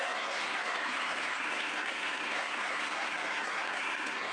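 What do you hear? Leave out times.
Large audience applauding in a large stone hall.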